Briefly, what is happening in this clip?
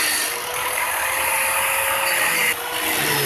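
Angle grinder with a Diablo carving wheel running and grinding into the edge of a counter blank, shaping a rock-face edge. Its motor whine sags each time the wheel bites in and recovers, over a loud hiss of material being ground away.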